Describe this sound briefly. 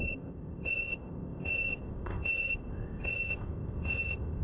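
FPV drone touching down with a few knocks as its motors whine to a stop.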